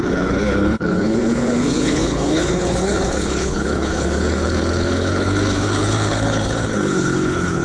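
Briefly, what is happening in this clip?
Kawasaki KLX110's small single-cylinder four-stroke engine under way, its pitch rising and falling again and again as the rider accelerates, shifts and backs off.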